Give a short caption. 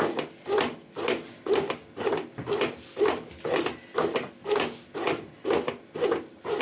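Redmond RBM-M1910 bread maker kneading a rye bread dough.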